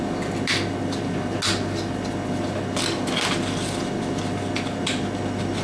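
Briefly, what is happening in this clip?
Plastic wiring-harness connectors clicking and tapping as they are pushed into the sockets of a Candy washing machine's replacement circuit board.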